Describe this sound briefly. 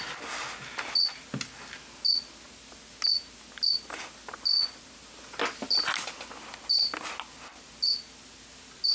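A cricket chirping.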